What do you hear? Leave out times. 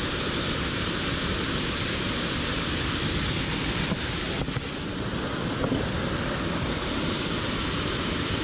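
Steady rush of a waterfall pouring into a rocky pool, with the fast stream below it.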